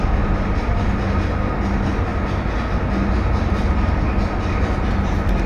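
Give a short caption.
Steady background noise with a faint low hum, the open microphone's noise floor while nobody speaks.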